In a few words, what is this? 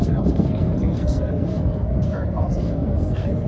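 footsteps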